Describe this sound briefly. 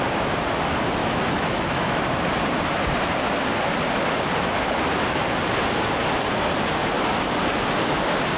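Mountain stream cascading over boulders, a steady, even rush of water.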